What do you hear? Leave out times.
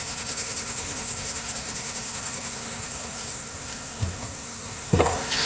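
Pencil shading on paper.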